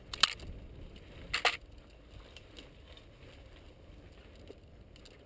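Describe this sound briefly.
Mountain bike riding down a dry dirt single-track.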